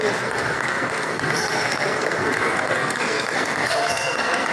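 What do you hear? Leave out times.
Table tennis balls clicking on the table and bats in rapid rallies, many sharp clicks in quick succession. Under them runs a steady murmur of voices in the hall, with short high squeaks scattered through.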